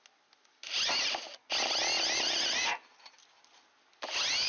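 Power drill driving screws: three runs of the motor whine, each rising in pitch as it speeds up. A short run comes about a second in, a longer one follows, and a steadier run starts near the end.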